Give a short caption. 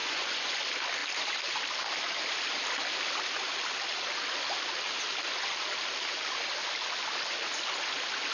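Mountain stream flowing over rocks: a steady rush of water, with faint small splashes and trickles scattered through.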